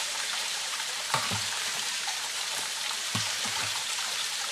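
Water running and splashing steadily, with a few soft low knocks near one and a half and three and a half seconds in.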